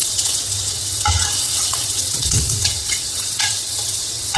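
Scrambled egg sizzling faintly in oil in a nonstick wok, with a few short scrapes and clicks of a slotted spatula against the pan as the egg is lifted out.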